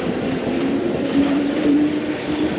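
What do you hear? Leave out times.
JR Central 313 series electric train pulling out of the platform and speeding up. Its motor whine climbs steadily in pitch over a rolling rumble, with wheels clicking over rail joints.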